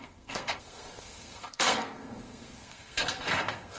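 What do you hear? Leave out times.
Dryer drive belt and spring-loaded idler pulley being handled as the belt is slipped off the pulley: about six sharp clacks and knocks at irregular intervals.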